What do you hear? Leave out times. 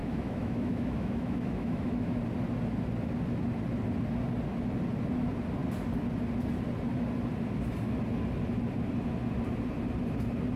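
Interior of a Korail Suin–Bundang Line electric train as it pulls away: steady rumble of wheels on rail.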